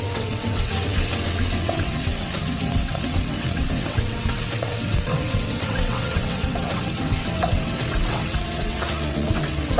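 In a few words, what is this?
frying food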